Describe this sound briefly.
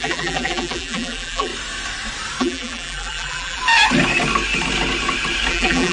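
Water flowing in through the filling valve of an ECA Calora Premix combi boiler, raising system pressure from near zero, the cure for its F47 low-water-pressure fault.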